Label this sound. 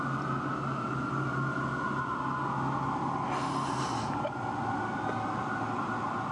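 fire truck siren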